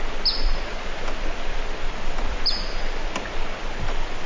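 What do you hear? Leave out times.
Steady water swishing and trickling around a canoe being paddled, with a few soft low knocks.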